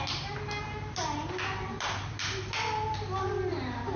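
Hand claps: about eight sharp claps at an uneven pace, over faint children's voices.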